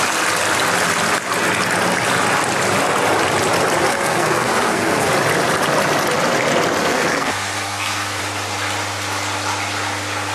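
Water pouring from a koi pond filter's outlet pipe and splashing into the pond: a steady rush of falling water. About three-quarters of the way through it cuts off abruptly to a quieter steady low hum.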